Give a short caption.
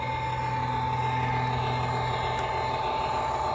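O-scale model diesel train running on track, a steady whine over a low hum, growing louder as it approaches.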